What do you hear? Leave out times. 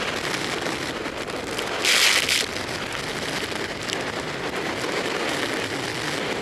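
Wind on the microphone and rushing water as a Zodiac Hurricane rigid inflatable boat runs fast through storm waves. Spray crashes over the boat in brief, louder bursts.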